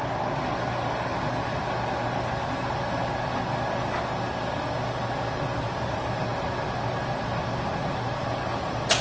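Kingston HRC24100 heavy-duty gap-bed engine lathe running, a steady mechanical hum from its motor and headstock gearing. There is one sharp metallic clack near the end.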